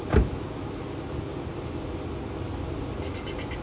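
A car door shutting with a single solid thump about a third of a second in, over a steady low background rumble. About three seconds in, a rapid, evenly spaced high-pitched ticking starts, about six ticks a second.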